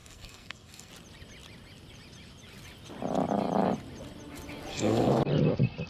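Lions at close quarters making two short, low calls about a second apart, a few seconds in, over faint, evenly repeated chirping in the background.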